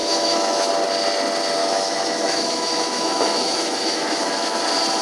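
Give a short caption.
Woodworking CNC router running steadily, a constant high whine over a mechanical hum.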